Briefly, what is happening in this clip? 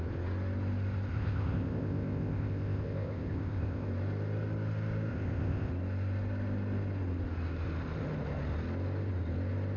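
ATV engine running under way, loud throughout, its pitch holding steady for stretches and rising and falling with the throttle.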